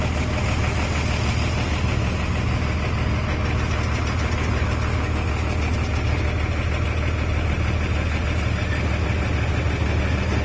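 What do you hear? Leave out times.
Crawler-mounted rock drilling rig running steadily in a quarry: a heavy diesel engine drone with a fast, even rattle from the drilling.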